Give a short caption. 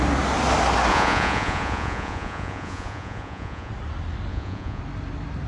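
Road traffic.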